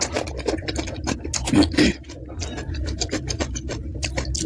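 Close-miked chewing of panipuri: the crisp fried puri shell and raw green chilli crunching and crackling in the mouth, a rapid run of sharp crunches with a louder burst about two seconds in.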